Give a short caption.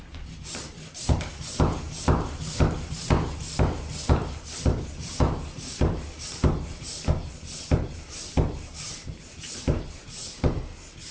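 Floor pump inflating a bicycle inner tube toward 70 PSI.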